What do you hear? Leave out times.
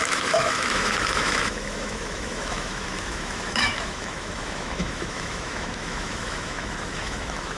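Food sizzling in a hot wok on a camp stove as sausage, garlic and cabbage are stir-fried.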